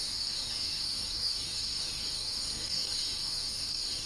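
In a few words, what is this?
insects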